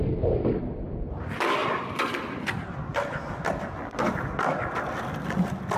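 Skateboard landing a hardflip down a three-stair with one loud sharp clack about one and a half seconds in. The board then rolls on over concrete, its wheels rumbling, with a run of sharp clacks roughly every half second.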